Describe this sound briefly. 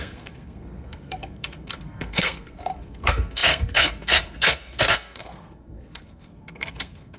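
Cordless DeWalt impact driver running in short bursts of sharp impacts as it tightens the screws on the disposal's drain-pipe flange. The impacts come in two runs.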